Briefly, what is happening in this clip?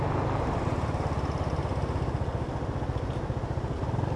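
Kymco Downtown 350i scooter's single-cylinder engine running steadily while riding, under road and traffic noise, with no big revving.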